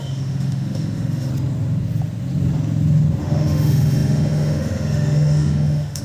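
A low engine hum from a running vehicle, growing louder midway and falling off about six seconds in, with a light click near the end.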